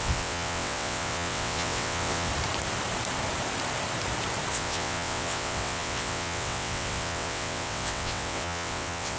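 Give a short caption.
Steady rain falling, an even hiss with scattered sharp ticks.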